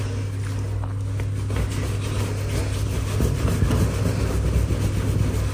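Towel rubbing a wet cat's fur as it is dried, a soft, faint rubbing that gets busier about halfway through, over a steady low hum.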